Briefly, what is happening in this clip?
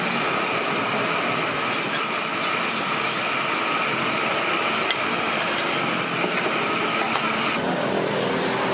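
Egg frying in a steel wok over a gas burner: a steady hiss with a faint high whistle, broken by clinks and scrapes of a metal spatula against the wok.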